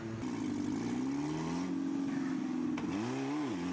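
Engine of a Volkswagen Golf rollgolf revving hard in reverse, its pitch climbing steadily, with one quick rise and drop near the end as the car tips up onto its rear roll hoops in a reverse wheelie.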